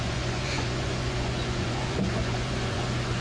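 Steady hum and hiss of running room equipment such as a fan and dehumidifier, with a single faint knock about two seconds in.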